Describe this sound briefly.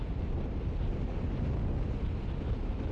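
Wind rushing over a helmet-mounted camera's microphone on a moving motorcycle: loud, steady buffeting noise, heaviest in the low end, that covers any engine sound.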